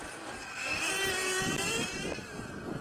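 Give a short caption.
Several 1/8-scale nitro RC car engines running on track, their pitch rising and falling as the cars accelerate and brake through the corners.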